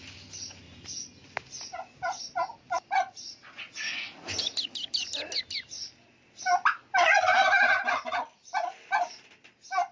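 Domestic turkey tom gobbling: a loud rattling gobble about six and a half seconds in, among runs of short repeated calls.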